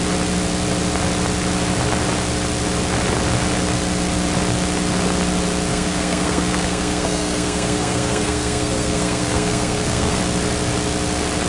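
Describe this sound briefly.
Steady electrical hum with hiss, several steady tones and nothing else: the film's soundtrack is missing here.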